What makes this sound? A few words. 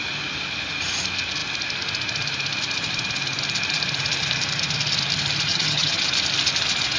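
frying fish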